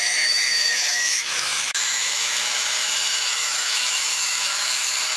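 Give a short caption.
Angle grinder with a thin cut-off disc cutting through rusty steel plate along a marked knife outline: a steady high whine with a grinding hiss.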